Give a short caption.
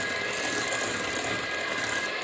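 Moulinex electric hand mixer running steadily, its beaters whisking softened butter in a glass bowl, with a constant high motor whine.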